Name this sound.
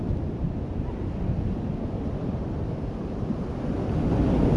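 ocean waves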